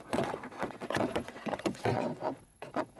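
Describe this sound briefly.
Irregular knocks, taps and rustling of handling close to the microphone inside a car, with short quiet gaps between them.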